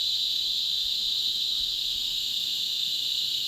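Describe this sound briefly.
Insects shrilling in a continuous, steady chorus at one high pitch.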